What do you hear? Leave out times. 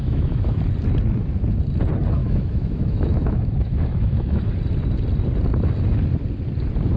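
Strong wind buffeting the camera microphone in a loud, steady rumble, with choppy sea splashing around the kayak.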